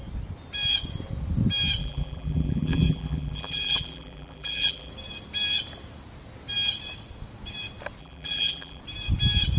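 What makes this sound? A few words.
bird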